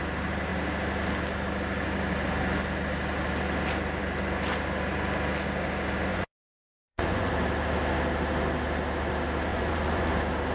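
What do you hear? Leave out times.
Idling diesel railway engine.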